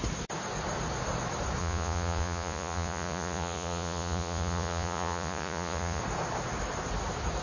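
Hot oil sizzling steadily as fish roe pakoda deep-fry in a non-stick kadai, being turned over with a silicone spatula.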